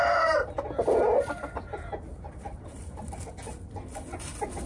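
Thai Asil bantam chickens calling: a rooster's crow ends about half a second in, a shorter low call follows about a second in, and another call begins near the end.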